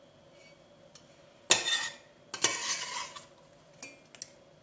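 Metal ladle scraping and clinking against a stainless steel pot while scooping up syrupy melon jam: two main scrapes about a second apart in the middle, with a few light clicks around them.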